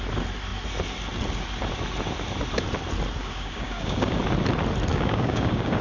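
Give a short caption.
Wind rushing over the microphone of a camera on a racing bicycle at around 25 mph in a pack, mixed with tyre and road noise.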